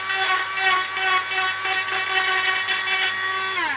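Dremel rotary tool with an end mill bit running at speed, deburring a hole in a plastic case: a steady high whine with a rough, pulsing scraping over it. Near the end it is switched off and the whine slides down in pitch as the tool spins down to a stop.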